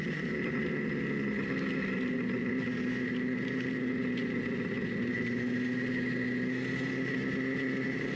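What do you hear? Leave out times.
Motorcycle engine recorded from a camera mounted on the bike, its pitch rising and falling over and over as the rider opens and closes the throttle through a run of bends, with wind rush and a steady high whine throughout.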